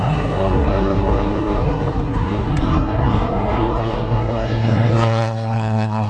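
Twin radial engines of a Beechcraft 18 drone steadily through an aerobatic dive, the pitch shifting as the plane comes down.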